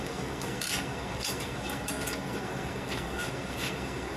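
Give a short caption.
Small metal implements and plastic packets being handled and set down on a table: scattered light clicks and rustles over a steady low room hum.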